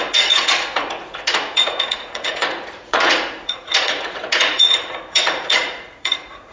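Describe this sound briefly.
Ratchet wrench clicking in quick repeated strokes as a nut is turned on a trailer turntable-ring bolt.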